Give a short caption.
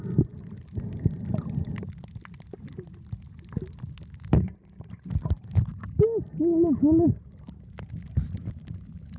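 Underwater sound picked up by a submerged camera: muffled water sloshing and bubbling with scattered clicks and crackles.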